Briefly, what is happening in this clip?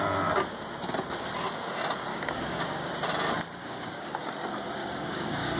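Jeep Wrangler JK's engine running under load as it crawls its front tire up a rock ledge.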